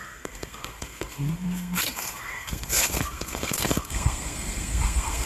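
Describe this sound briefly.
Birds cawing in the background, with sharp clicks and knocks of dry wooden sticks as the stick frame is worked on and climbed.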